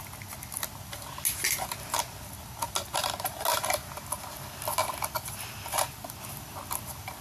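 Scattered light clicks, taps and scrapes of a hand tool and fingers working the cable and wires in a plastic electrical box as the cable sheathing is cut back, the sharpest ticks about one and a half and three and a half seconds in.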